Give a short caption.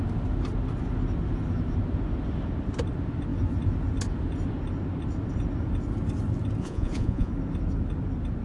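Car interior noise while driving at steady speed: a low, even rumble of engine and tyres on the road, heard from inside the cabin.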